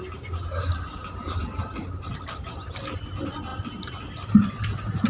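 Fingers mixing rice and egg on a steel plate, with small scattered clicks and scrapes and soft chewing and mouth sounds, and a couple of sharper clicks near the end. Faint chirping in the background.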